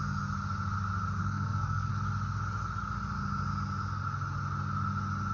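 Periodical cicadas chorusing: one continuous, even high-pitched drone with no breaks. A steady low hum runs underneath.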